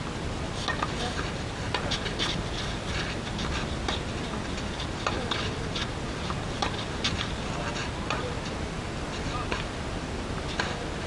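Tennis rally: the sharp pop of racket strings striking the ball, with softer ball bounces in between, about every one to two seconds over a faint background.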